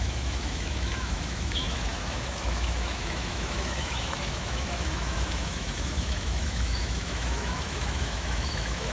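Pond fountain jets splashing steadily into the water, a constant rain-like patter, over a low steady rumble.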